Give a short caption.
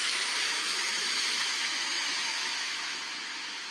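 Lockheed P-3B Orion airborne-early-warning aircraft's four Allison T56 turboprops passing low overhead on landing approach.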